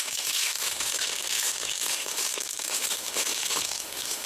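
Foil wrapper of a Prizm trading-card pack being torn open and crinkled by hand: a dense run of sharp crackling that thins out and quietens near the end as the cards are slid out.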